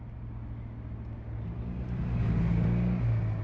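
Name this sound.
car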